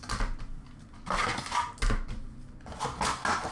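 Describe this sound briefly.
Cardboard hockey card boxes being handled and opened, with the wrapped packs pulled out and set down on a glass counter: irregular rustling, scraping and light knocks.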